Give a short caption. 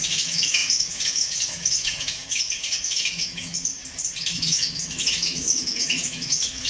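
Hot cooking oil sizzling in a pan, a steady hiss with fine crackles throughout.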